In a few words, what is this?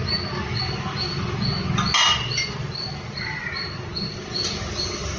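steel bowl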